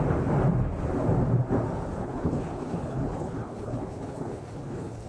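Rolling thunder from a close lightning strike: a loud, deep rumble that slowly dies away over several seconds, with rain hissing underneath.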